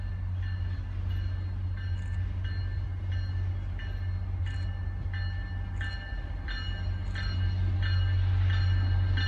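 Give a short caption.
MBTA commuter rail train approaching and passing.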